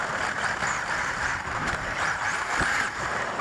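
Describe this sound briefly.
XRAY XB4 1:10 four-wheel-drive electric buggy heard from its own onboard camera while racing: the electric motor and geared drivetrain whine, swelling and easing with the throttle, over the rush of tyres on artificial grass.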